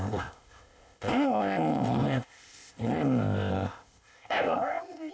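Dog giving a run of long, low drawn-out calls, about a second each, then a higher howl that wavers in pitch near the end.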